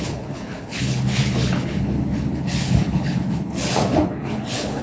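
Cardboard packaging rubbing and scraping as the inner box of a hair straightener is slid out of its cardboard sleeve, a series of short scrapes.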